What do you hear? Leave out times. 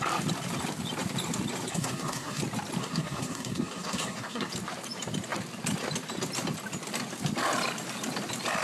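A four-in-hand team of ponies in harness, their hooves clip-clopping irregularly on a dirt track over the steady rumble and rattle of the carriage rolling along, with a few louder knocks.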